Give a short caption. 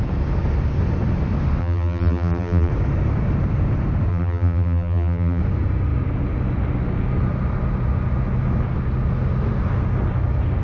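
Honda Transalp XL650V's V-twin engine running steadily while riding, under a steady rush of wind and road noise.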